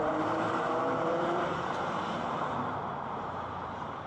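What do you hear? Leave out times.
Car engines accelerating hard as vehicles speed past one after another, each rising in pitch as it revs up, several times over.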